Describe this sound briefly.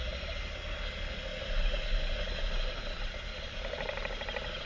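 A remote-controlled tunnel robot's drive running with a steady whine and a rattle as it crawls along.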